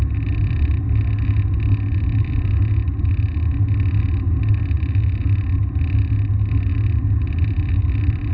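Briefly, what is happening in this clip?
Wind buffeting the microphone of an action camera on a moving bicycle: a steady low rumble.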